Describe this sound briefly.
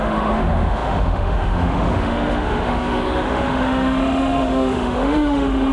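Honda roadster's engine pulling at high revs on a fast lap, heard from the open cockpit over wind and road noise. The note holds high for long stretches, sags briefly several times where the driver lifts or shifts for a corner, and climbs again.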